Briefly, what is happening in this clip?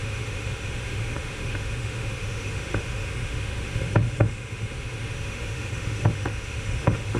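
Vacuum cleaner running steadily, its suction drawn through a long clear plastic tube, with about a dozen short irregular thumps as craft pom-poms are sucked into the tube.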